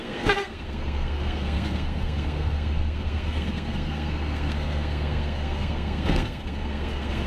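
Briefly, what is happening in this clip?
Truck engine running steadily under way, heard from inside the cab as a strong low drone.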